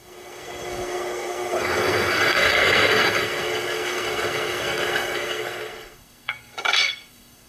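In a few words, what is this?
drill press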